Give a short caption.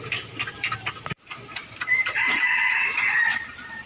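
Crested porcupine feeding, with a run of sharp, irregular crunching clicks as it chews.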